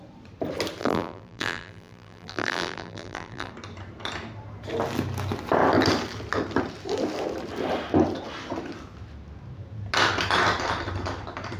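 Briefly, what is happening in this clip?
Grey PVC pipe fittings knocking and clattering as they are pushed aside by hand.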